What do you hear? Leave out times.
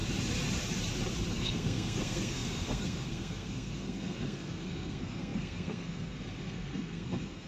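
Car moving over a rough, broken mountain road, heard from inside: a steady low rumble with occasional knocks from the bumps.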